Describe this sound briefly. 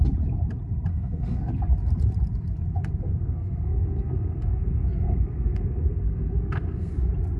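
Steady low rumble of wind buffeting the microphone, with scattered faint clicks from fishing line and hook being handled while a rig is tied.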